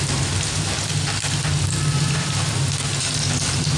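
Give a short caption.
Potato-and-minced-meat croquettes sizzling in shallow hot oil in a nonstick frying pan, a steady hiss with many small crackling pops.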